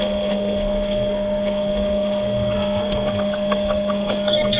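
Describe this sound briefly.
Steady electrical hum from the microphone feed, with faint scattered clicks.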